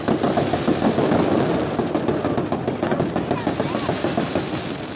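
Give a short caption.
Fireworks display going off in rapid succession: dense volleys of bangs and crackling bursts.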